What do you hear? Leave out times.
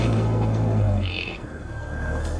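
Land Rover engine running, its low sound rising and falling in revs.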